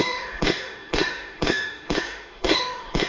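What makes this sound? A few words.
pistol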